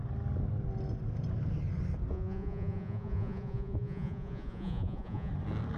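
Engines of old banger-racing cars running hard on a dirt track, several at once, making a steady drone with held engine tones that shift in pitch now and then.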